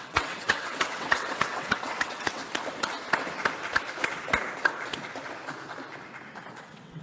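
Applause, with one person's hand claps close to the microphone standing out as sharp, evenly repeated claps over the others. It fades gradually and has died away by about six and a half seconds in.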